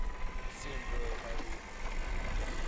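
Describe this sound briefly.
Wind buffeting the microphone on an offshore sport-fishing boat, heard as an uneven low rumble over a steady hiss of wind and sea, with faint voices in the background.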